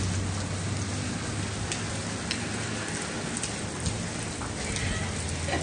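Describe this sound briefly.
Steady rain falling.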